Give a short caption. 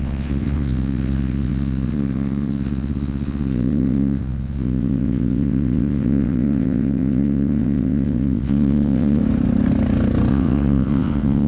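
Motorcycle engine running while riding, heard from on the bike.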